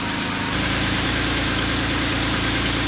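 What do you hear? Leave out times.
Porsche 911's air-cooled flat-six started on a cold morning through a freshly welded custom exhaust with RSR headers.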